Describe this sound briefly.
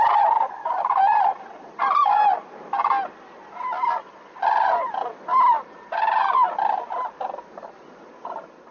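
Whooping cranes calling.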